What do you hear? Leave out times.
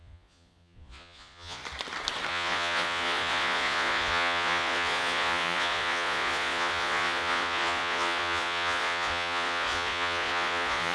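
Audience applause.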